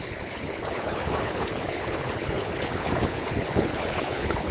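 Wind buffeting the microphone over the steady hiss of heavy rain, with small waves lapping at the muddy bank.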